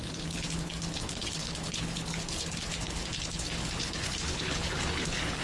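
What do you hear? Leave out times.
Steady rain falling on pavement, with many separate drop hits.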